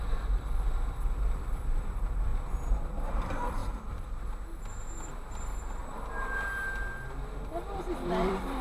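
Low, steady rumble of a car's engine and cabin as the car creeps forward and stops, left idling. A short single beep sounds about two-thirds of the way through, and muffled voices come in near the end.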